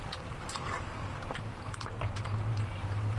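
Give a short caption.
Close-miked eating sounds: chewing and mouth clicks at irregular intervals, over a steady low hum.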